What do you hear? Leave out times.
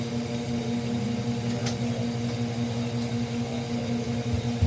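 Steady low hum with a constant pitch, like an appliance or electrical hum in the room.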